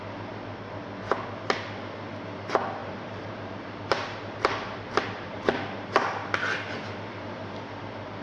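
Kitchen knife chopping vegetables on a plastic cutting board: about nine sharp, unevenly spaced chops between one and seven seconds in, over a steady low hum.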